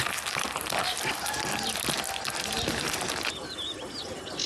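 Thick stew bubbling and popping in an earthenware pot as a wooden spoon stirs it, a dense run of small pops and clicks. About three and a half seconds in it cuts off suddenly to quiet open air with small birds chirping.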